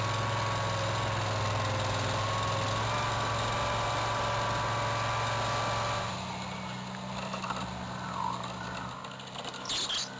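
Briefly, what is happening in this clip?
An engine running steadily.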